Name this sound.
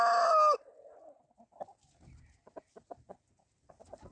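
rooster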